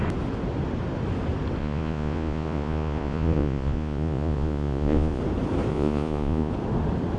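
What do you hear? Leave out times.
Steady wind buffeting the microphone over ocean surf washing on a rocky shore.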